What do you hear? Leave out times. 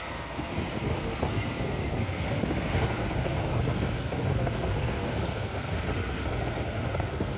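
Jet engines of an Airbus A380 running while the airliner moves slowly on the ground.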